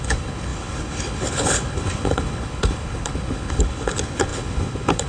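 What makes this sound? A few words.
clicks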